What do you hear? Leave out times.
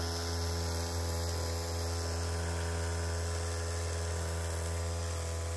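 Battery-powered backpack sprayer's electric pump running steadily, a constant buzzing hum, with a thin hiss from the spray nozzle.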